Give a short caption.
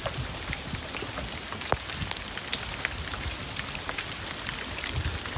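Light rain dripping outdoors: many small scattered drop ticks over a soft steady hiss.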